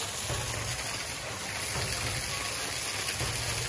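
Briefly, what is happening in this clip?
Steady rush of water from a waterfall and the stream running over the rocks below it, an even hiss with no breaks.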